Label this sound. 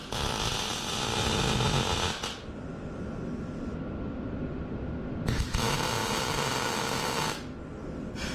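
welder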